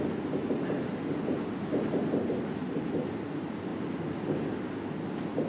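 Dry-erase marker writing on a whiteboard: a quick, irregular run of short strokes as a line of words is written.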